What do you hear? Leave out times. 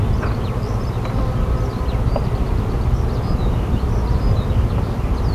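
Honey bees buzzing around their hives, with many short high bird chirps throughout over a steady low rumble.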